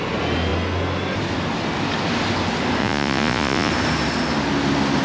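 Street traffic on rain-wet pavement: passing vehicles' engines and the hiss of tyres on the wet road, a steady noise that swells slightly as a vehicle draws close.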